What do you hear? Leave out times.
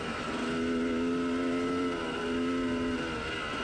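Yamaha YZ295 two-stroke dirt bike engine under hard riding, heard from a camera mounted on the bike.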